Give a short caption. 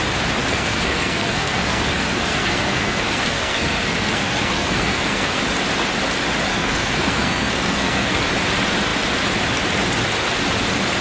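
Steady rain falling, an even continuous hiss.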